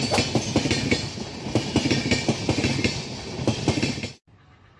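Passenger train coaches passing at speed close by, wheels clacking rapidly and irregularly over rail joints with steady rumble. The sound cuts off abruptly near the end, leaving only faint background noise.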